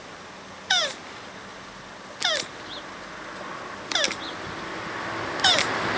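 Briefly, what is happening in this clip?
Male Hermann's tortoise squeaking as it mounts and rubs against a stone.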